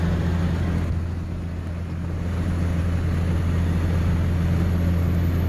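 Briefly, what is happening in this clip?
A 2nd-gen Dodge Ram's 24-valve Cummins 5.9 L inline-six turbo diesel is pulling under heavy load, about 20,000 lb gross, at highway speed.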